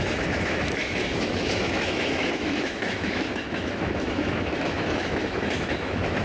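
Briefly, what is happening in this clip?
Passenger train running on the rails, heard from an open carriage window: a steady rolling noise of wheels on track with occasional clicks.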